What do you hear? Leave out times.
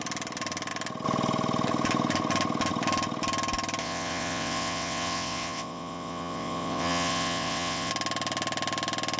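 A power tool cutting or grinding the steel billet runs steadily with a fixed whine.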